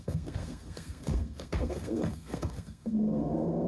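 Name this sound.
play tunnel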